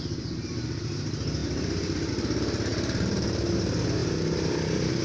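Small motorcycle engine approaching along the street, growing steadily louder as it nears.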